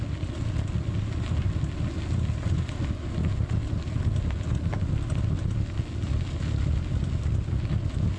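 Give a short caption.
Wind rumbling on the microphone of a bicycle-mounted camera, with the bicycle's tyres running over a gravel path and small jolts from the bumps. Steady throughout.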